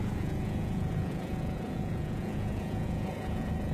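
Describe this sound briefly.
Helicopter turbine engine and rotor running steadily, heard from inside the cabin, with a thin steady high whine over the drone.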